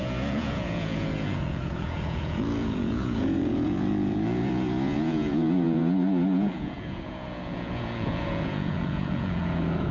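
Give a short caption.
On-board sound of a motocross bike's engine being ridden hard on a dirt track. Its pitch climbs again and again as it accelerates.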